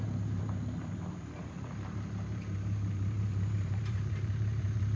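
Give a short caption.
Pickup truck engine idling with a steady low drone.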